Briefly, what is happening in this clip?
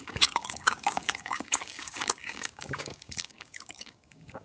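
Close-miked biting and chewing of a Korean yangnyeom fried chicken drumstick: the thin batter coated in sticky sauce crunches and crackles with each bite, mixed with wet chewing, broken by a couple of brief pauses.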